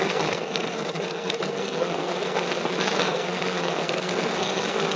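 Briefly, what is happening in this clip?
A race car's engine under racing load, heard from inside the cockpit.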